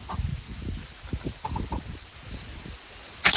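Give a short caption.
Crickets chirping steadily.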